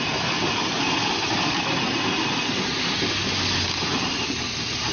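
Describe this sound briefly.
Steam traction engines passing close by on the road, a steady hiss of steam over the mechanical clatter of the running engines.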